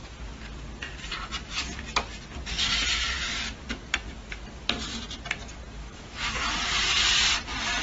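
Hand rubbing and sliding over a cardboard DVD fold-out case, faint: a few scraping swishes with light taps and clicks between them, the longest and loudest swish about two-thirds of the way through.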